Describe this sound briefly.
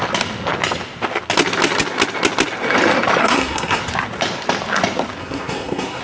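Running footsteps.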